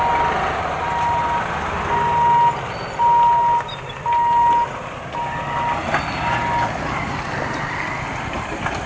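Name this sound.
level crossing alarm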